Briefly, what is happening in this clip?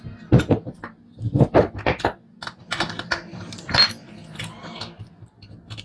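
Small metal parts of a vintage balance scale clinking and tapping against its painted base as they are handled and fitted by hand. The clicks come irregularly.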